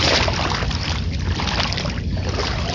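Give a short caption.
Wind rumbling on the microphone over the steady wash of the sea.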